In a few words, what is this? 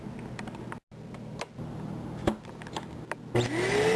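vacuum cleaner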